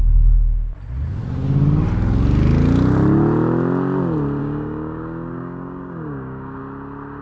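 Bentley's turbocharged 4.0-liter V8 engine: a deep rumble, a brief dip just after half a second in, then revving up with rising pitch. It shifts up twice, the pitch dropping each time, and the sound fades away gradually.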